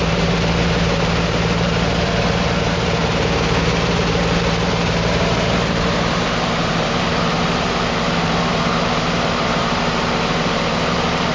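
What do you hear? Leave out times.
Large custom-built wall-mounted exhaust fan running steadily: a rush of air over a steady motor hum.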